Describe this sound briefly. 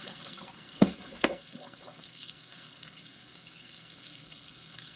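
Kitchen tap running into a stainless steel bowl in the sink while hands rinse pig feet and pig ears, washing off their salt and vinegar soak.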